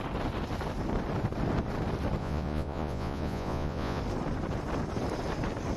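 Wind rushing hard over the microphone of a phone on a moving motorcycle: a loud, steady noise of wind and road with no distinct engine note.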